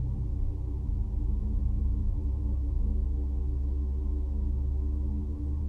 quarry, Marušići, Croatia - void voices - stony chambers of exploitation - borehole